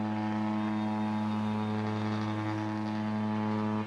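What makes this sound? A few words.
ship horn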